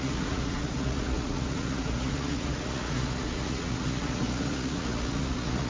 VÅRDKASBACKEN, Härnösand, Sverige - moving under the windmill
Recording made below the wind turbine at Vårdkasen in Härnösand. The recording was performed with movement from the front in the wind turbin to the back and with 2 omnidirectional microphone's.